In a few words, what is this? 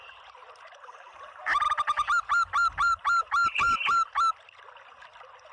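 zebra dove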